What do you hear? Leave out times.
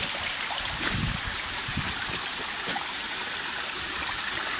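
Shallow, clear creek flowing and trickling over and between rocks: a steady rush of water.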